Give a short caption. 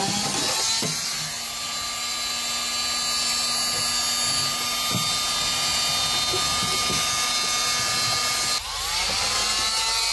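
Corded 2-amp oscillating multi-tool with a flexible scraper blade running as it strips old rubber sound deadening off a car floor. Its pitch sags and recovers over and over as the blade is pushed into the rubber.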